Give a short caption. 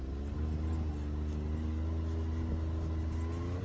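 Side-by-side UTV engine running while under way on a dirt trail.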